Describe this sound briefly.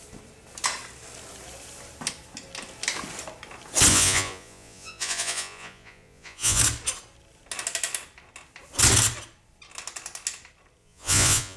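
Honda TRX450R four-stroke single being kicked over again and again without firing, because the ignition has no spark.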